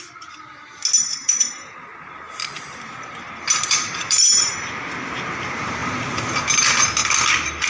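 Spanners, sockets and bolts clinking against each other and a metal tool tray as they are picked through by hand: scattered sharp metallic clinks, loudest a little past halfway and in a busy cluster near the end.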